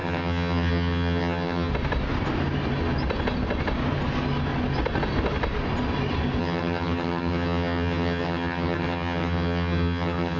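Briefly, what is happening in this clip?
Loaded crude-oil tank cars of a long freight train rolling past at close range: the steady noise of steel wheels running on the rails.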